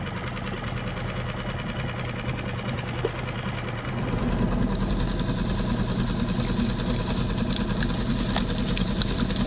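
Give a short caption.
Small outboard motor on a micro skiff running steadily at low speed, a continuous mechanical chug.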